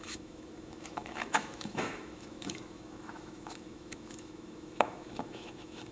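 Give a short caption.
Kitchen food-prep handling: cut potato slices being moved about and placed in a ceramic bowl, with scattered light clicks and knocks.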